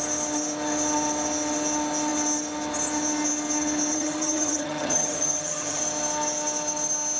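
CaMaster CNC router's spindle running steadily while a tapered carving bit mills a 3D profile in wood: a constant machine hum with a high whine that dips briefly a few times.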